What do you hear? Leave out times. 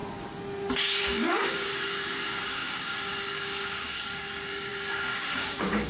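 Pneumatic suction-cup loader of an automatic CNC router working.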